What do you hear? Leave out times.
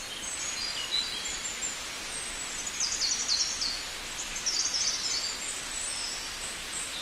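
Many small birds chirping, a dense scatter of short high calls, over a faint steady hiss.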